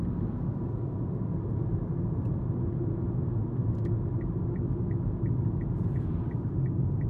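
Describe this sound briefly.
Road and engine noise inside a moving car's cabin: a steady low rumble.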